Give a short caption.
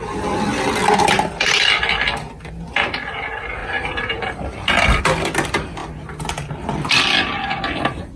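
A marble rolling down the cardboard tubes and paper chutes of a homemade marble run: a soft rolling rumble broken by many clicks and knocks as it drops and hits the turns.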